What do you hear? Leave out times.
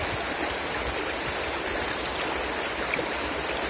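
Shallow river running fast over rocks and stones in a riffle: a steady, even rush of water.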